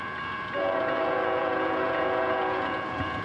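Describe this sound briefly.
BNSF freight locomotive's air horn sounding the grade-crossing signal: long, long, short, long, over the crossing's warning bell ringing.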